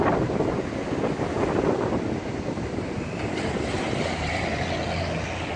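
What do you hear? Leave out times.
Street traffic noise with wind buffeting the microphone.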